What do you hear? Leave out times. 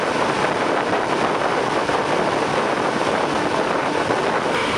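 Motorboat running at speed, a steady engine noise mixed with water rushing past the hull and wind on the microphone.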